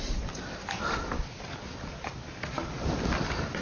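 Light handling noises of unpacking a board game: a small plastic bag crinkling and scattered soft clicks and taps of pieces and cardboard being handled.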